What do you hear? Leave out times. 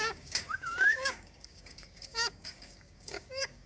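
Caged Alexandrine parakeets squawking and chattering in short, harsh calls.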